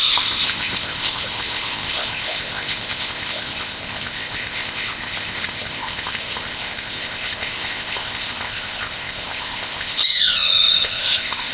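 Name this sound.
hawk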